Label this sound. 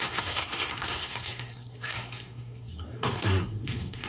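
frying pan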